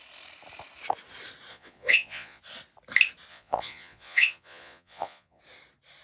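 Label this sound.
face slaps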